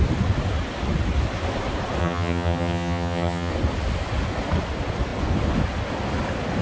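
Sea swell washing against basalt rock ledges, with wind buffeting the microphone in uneven low gusts.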